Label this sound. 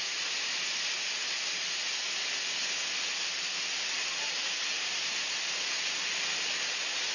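steam locomotive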